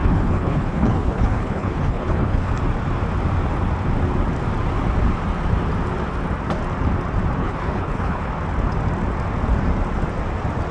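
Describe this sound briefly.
Steady rush of road traffic and riding noise heard from a moving bicycle.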